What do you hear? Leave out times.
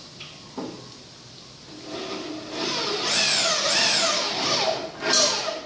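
Electric hand drill working into a steel frame in two long spells, its whine rising and falling over and over as the trigger is eased on and off. In between come sharp clicks and light metal knocks.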